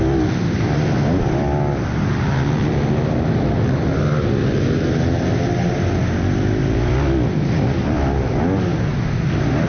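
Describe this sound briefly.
Piranha P190R pit bike's single-cylinder four-stroke engine, heard close up from on board, revving up and down without a break as the bike is ridden hard around a dirt motocross track.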